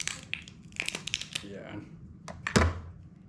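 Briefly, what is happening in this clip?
Steamed lobster shell being cracked and pulled apart by hand close to the microphone, with chewing between.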